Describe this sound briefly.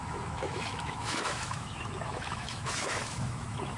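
Water being bailed out of a shallow muddy pond with a plastic basin.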